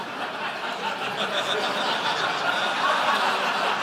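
A live comedy audience laughing together at a punchline. The laughter swells over the first second or so and then holds as a loud, steady crowd sound.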